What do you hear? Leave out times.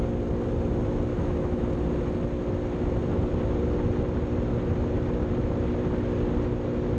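Racing kart engine running hard on track.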